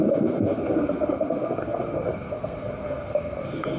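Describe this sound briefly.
Scuba diver breathing through a regulator underwater.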